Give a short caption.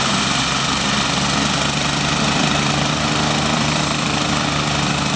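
BK 117 twin-turbine helicopter running up and lifting off.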